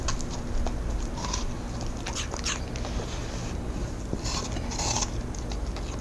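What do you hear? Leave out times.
Cocker spaniel crunching and chewing raw apple slices: a run of crisp, wet crunches.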